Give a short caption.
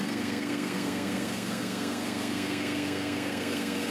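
Honda self-propelled walk-behind lawn mower's small engine running steadily while mowing, a continuous hum with small shifts in pitch and loudness as the mower moves about.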